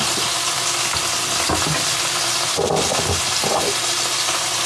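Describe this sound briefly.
New York strip steak frying in hot oil in a nonstick pan, a steady high sizzle.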